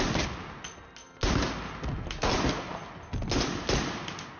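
Rifle shots fired in a large church, several sharp reports a second or so apart, each followed by a long echo.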